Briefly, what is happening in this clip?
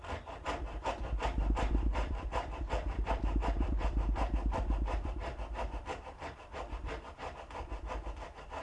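Coping saw cutting through a wooden board in quick, even strokes, removing the waste from between dovetails.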